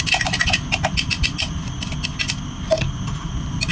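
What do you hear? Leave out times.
Plastic spatula scraping and clicking against a clay bowl while mixing minced mushroom.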